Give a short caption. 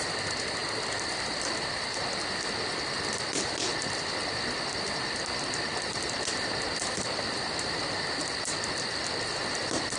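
A faint, steady chorus of crickets and other night insects trilling. Scattered sharp pops break in now and then.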